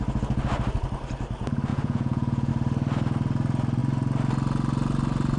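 Single motorcycle engine running at low, steady revs over a rough off-road trail; it eases off briefly about a second in, then picks up again and holds steady.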